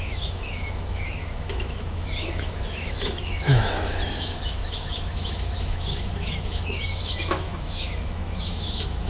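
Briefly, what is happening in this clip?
Birds chirping and singing throughout, over a steady low rumble. Small metal clicks and clinks come now and then as nuts are handled and threaded by hand onto the bolts of a mower sickle bar.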